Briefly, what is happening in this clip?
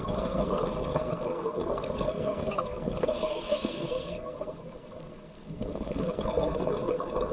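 Scuba diver breathing through a regulator underwater.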